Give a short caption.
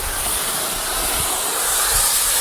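High-pressure water jet from an HTP-pump washer hissing steadily as it sprays against a small truck's body panels and wheel arch.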